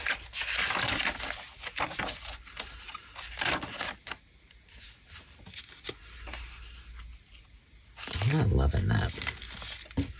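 Paper rustling and crackling as the pages of a handmade junk journal are handled and turned, with a few sharp clicks of paper in the first half. A short low murmur of a voice comes near the end.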